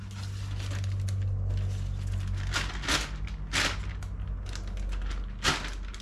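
Clear plastic bag being handled and crinkled, in a few sharp crackles, the loudest near the end, over a low steady rumble.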